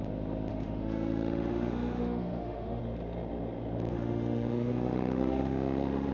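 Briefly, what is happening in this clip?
Motorcycle engine heard from the rider's own bike, running under load and rising in pitch several times as it accelerates, with wind rushing over the microphone.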